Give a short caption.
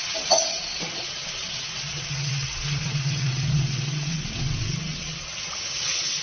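Curry sizzling in a steel kadhai on the stove, a steady hiss throughout.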